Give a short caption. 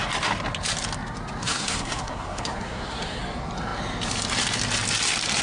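Paper crinkling and rustling as a paper food bag is handled and a burger's paper wrapper is unwrapped.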